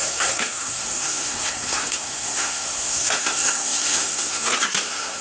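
Water spraying from a small lawn sprinkler, a steady hiss, broken by a few short sharp clicks and splashes.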